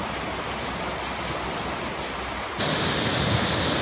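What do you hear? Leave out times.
Steady rushing noise of torrential floodwater.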